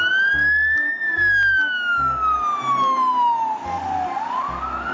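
Police siren wailing: the pitch sweeps up quickly, falls slowly over about three seconds, then climbs again near the end.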